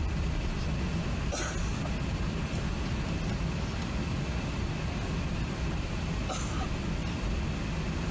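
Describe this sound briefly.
Steady low cabin rumble inside an Airbus A380 from its engines and air systems.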